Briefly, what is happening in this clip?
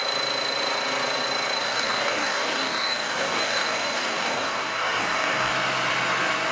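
Circa 1948 Gorton 8-1/2D vertical milling machine cutting an aluminum casting.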